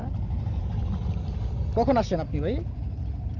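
A low, steady engine drone that swells in level at the start and runs on, with a voice speaking briefly about halfway through.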